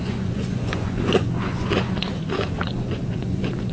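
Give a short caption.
Irregular clicks, rubs and crackles of a handheld camera being moved about, over a steady low hum.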